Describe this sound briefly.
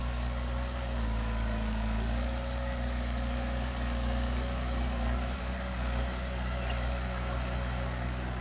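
Heavy diesel engine of earthmoving machinery running steadily at a low pitch, its level shifting slightly a few times.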